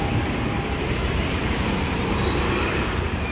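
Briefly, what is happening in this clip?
Modern electric AntRay tram passing close by.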